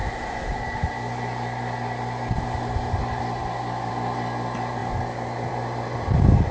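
Small electric vacuum pump running with a steady hum as it pulls a vacuum on a stainless steel vacuum pot of jarred dry food. A few light knocks come about two and a half seconds in, and a heavier low thump comes near the end.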